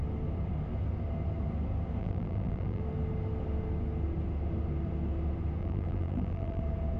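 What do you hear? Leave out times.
Heavy diesel construction machine engine running steadily under work, with a higher whine that comes and goes several times.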